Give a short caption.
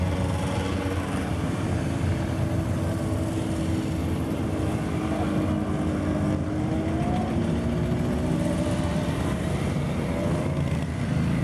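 A steady stream of motorcycles riding past one after another, their engines running continuously. Overlapping engine notes rise and fall in pitch as each bike passes.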